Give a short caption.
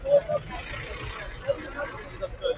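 Busy outdoor market hubbub: several people talking over one another, with street traffic in the background.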